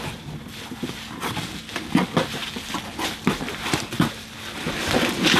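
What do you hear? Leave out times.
Hands rummaging through a cardboard shipping box: rustling and scraping of cardboard and packing, with a few sharp knocks as a boxed vinyl figure is pulled out.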